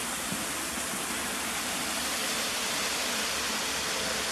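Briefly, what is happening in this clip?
Artificial cascade waterfall, water splashing down several tiers of rock into a pool with a steady, even rush.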